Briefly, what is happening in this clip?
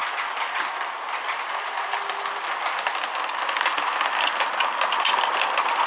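Model railway train running: a model Class 67 locomotive hauling mail coaches, a steady whirr with rapid clicking of wheels over the track.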